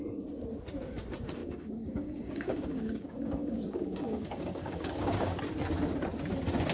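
A loft full of vouta pigeons cooing together, with scattered sharp clicks among them, growing a little louder toward the end.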